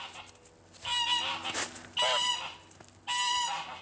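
Domestic goose honking three times, loud calls about a second apart, each lasting about half a second.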